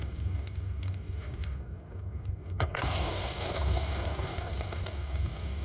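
A porcelain crucible lid clinks down onto a porcelain crucible once, about three seconds in, smothering the burning alcohol inside. A steady low hum runs underneath.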